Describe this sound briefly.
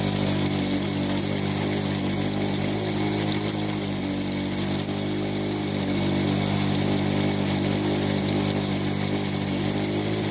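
Water rushing down an aluminium sluice box over a Goldhog washer mat, with a motor droning steadily underneath.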